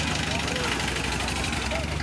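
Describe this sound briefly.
Street traffic: a vehicle engine running steadily close by.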